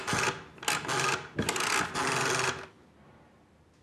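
Old desk telephone being worked to place a call: four short mechanical whirring spins in quick succession, then it falls quiet.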